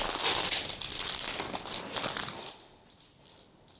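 Foil wrapper of a Marvel Annual trading card pack crinkling and tearing as it is pulled open by hand; the crinkling dies away near the three-second mark.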